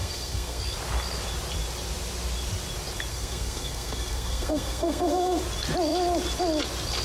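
An owl hooting: four hoots in quick succession, starting about four and a half seconds in.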